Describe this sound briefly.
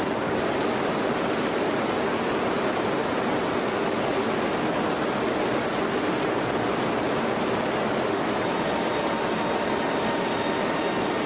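Steady roar of a Coast Guard C-130's four turboprop engines and rushing air, heard in the cargo hold with the rear ramp open in flight.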